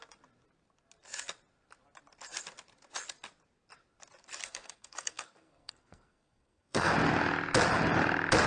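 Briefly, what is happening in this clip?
An IPSC shot-timer beep.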